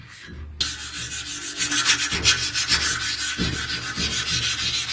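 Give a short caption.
Sandpaper rubbed by hand back and forth over a steel cleaver blade to take off rust, in three long bouts of rapid scratchy strokes with short pauses between them.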